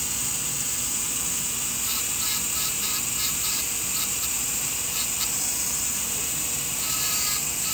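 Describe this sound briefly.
NSK low-speed dental handpiece spinning a pink abrasive finishing disc with a steady high whine. The disc is being run over the front surface of a restored model front tooth to flatten it.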